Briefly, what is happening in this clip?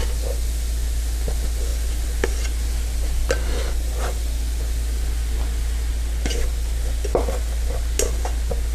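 Cooked rice being scooped from a pot into a frying pan of sautéed vegetables, over a steady sizzle. A plastic spatula scrapes and knocks against the pot and pan.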